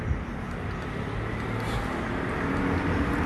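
Street traffic: a motor vehicle's engine running as it goes by, growing gradually louder over the few seconds.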